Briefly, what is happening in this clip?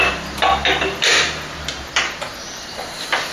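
Irregular metallic knocks and clicks from hand work on a vintage Russell Newbery RD1 stationary diesel engine before it runs.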